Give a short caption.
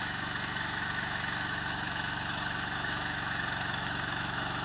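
Small engine of a walk-behind power tiller running steadily under load as it tills the soil, slowly growing louder.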